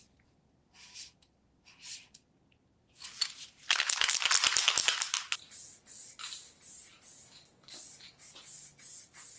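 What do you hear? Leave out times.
Aerosol spray-paint can spraying in many short bursts of hiss.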